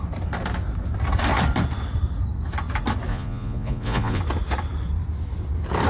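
Pull-out boot drawer unit with metal runners being set down and shuffled into place on the van's boot floor: a string of knocks, clunks and scrapes, loudest about one and a half seconds in and again near the end, over a steady low rumble.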